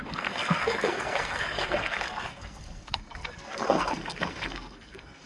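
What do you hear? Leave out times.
Canoe paddle dipping and pulling through river water, with water lapping and rippling against the wooden hull of a cedar strip canoe.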